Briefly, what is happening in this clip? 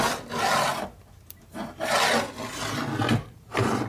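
Harley 45 flywheel scraping against a metal-topped workbench as it is turned over by hand.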